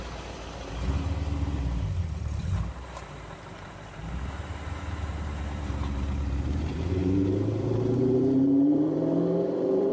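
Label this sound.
car exhaust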